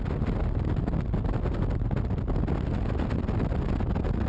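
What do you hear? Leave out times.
Motorcycle riding noise: wind rushing over the microphone together with the 2007 Honda VTX 1300C's V-twin engine running steadily at cruising speed.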